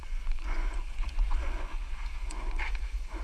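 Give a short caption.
Santa Cruz Nomad full-suspension mountain bike descending a rough dirt trail at race speed, heard from a camera on the rider: wind rumbling on the microphone under tyre noise, with constant clicks and rattles from the bike over bumps.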